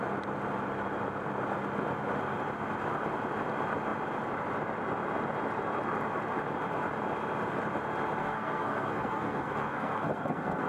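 ATV engine running steadily while riding along a sandy dirt trail, with wind rushing over the microphone.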